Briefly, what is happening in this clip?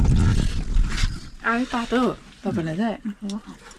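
Voices talking in snatches and a man chewing a mouthful of food close to the microphone.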